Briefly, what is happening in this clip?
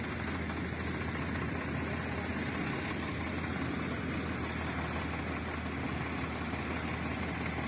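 Remote-control toy excavator working its digging arm, with a steady, unbroken engine-like running sound.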